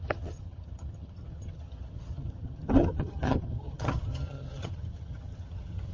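Low steady rumble of a car heard from inside its cabin, with small rattles and clicks. There are a couple of louder knocks about two and a half seconds in and a brief high squeal a second or so later.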